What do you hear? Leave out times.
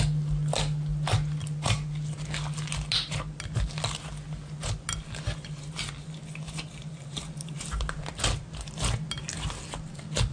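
Hands kneading and folding glittery slime with crushed makeup powder in a glass dish, making irregular sticky pops and clicks, a few of them sharp and loud. A steady low hum runs underneath.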